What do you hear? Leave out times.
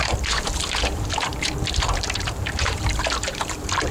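Lake water slapping and splashing against the hull of an 11 ft Snark sailboat under way, in quick irregular splashes.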